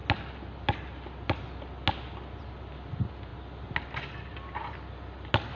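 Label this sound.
basketball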